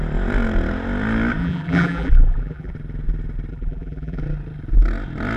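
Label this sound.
dirt bike engine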